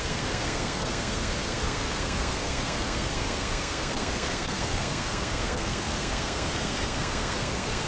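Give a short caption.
Steady, unchanging hiss of noise like radio static, spread evenly from low rumble to high hiss with no events or changes: the sound track of a 'morphic field' audio video.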